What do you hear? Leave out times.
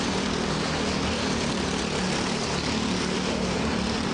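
Go-kart's Briggs & Stratton small engine running steadily at high revs as the kart circles the vertical wooden wall of the drome.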